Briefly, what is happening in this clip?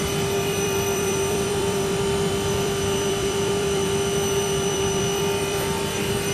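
Machinery of a PVC marble sheet production line running: a steady industrial drone with a constant mid-pitched hum and fainter steady whines above it.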